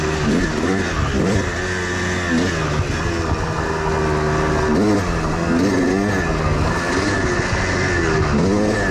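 Yamaha YZ dirt bike engine heard from on the bike at speed, revving up and dropping back again and again as the rider works the throttle and gears along the trail.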